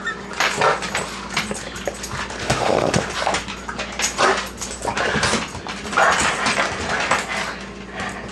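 Boston terriers whining and giving short yelps in a series of brief outbursts, excited and begging for popcorn.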